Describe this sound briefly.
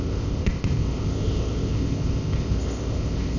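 Five sharp clicks over a low steady hum.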